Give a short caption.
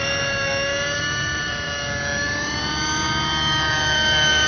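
Align T-Rex 600N RC helicopter's nitro glow engine and rotors running at high rpm in flight, a steady high whine whose pitch shifts slightly with throttle and which grows louder as the helicopter comes close.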